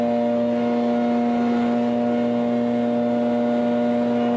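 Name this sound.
leaf blower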